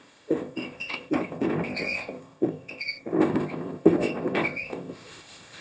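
Dry-erase marker writing on a whiteboard: a run of short scratchy strokes with brief squeaks, stopping shortly before the end.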